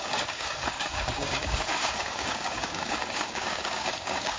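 Water gushing from a solar pump's discharge pipe and splashing onto the dry, leaf-strewn ground: a steady hiss.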